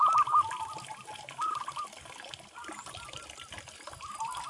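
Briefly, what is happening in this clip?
Zebra doves (perkutut) cooing.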